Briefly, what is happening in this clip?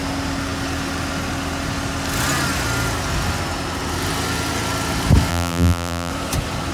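Car engine running at low speed as the car rolls slowly on a wet driveway, a steady low hum with one held tone.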